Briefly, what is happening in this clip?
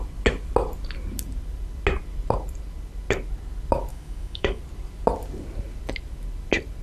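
Slow, close-miked ASMR mouth sounds.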